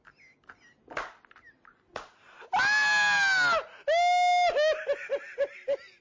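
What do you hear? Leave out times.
A man's loud, shrieking laughter.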